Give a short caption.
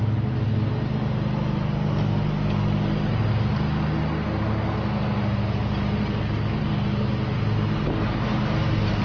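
Exmark walk-behind commercial mower's engine running while cutting grass.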